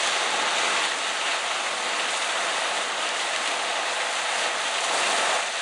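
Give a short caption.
An International Harvester Axial-Flow combine harvesting corn while unloading through its auger into a grain cart, with an IH tractor running alongside: a steady, dense noise of diesel engines, threshing and grain flow.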